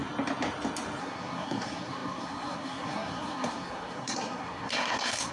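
Screwdriver working the screws of a Canon G1010 printer's plastic rear cover, with a few small clicks, then a loud scrape of plastic a little after five seconds as the back cover is pulled free of the printer body.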